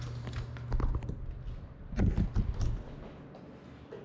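Handling knocks and a loud thud about two seconds in as a small FPV quadcopter is picked up and set back down on a hard table top, its motors off.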